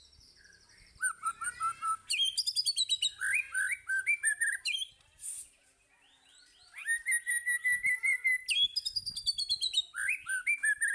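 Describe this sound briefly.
White-rumped shama singing in phrases of varied whistles, gliding notes and fast trills, with rapid-fire runs of sharp repeated notes, broken by short pauses between phrases.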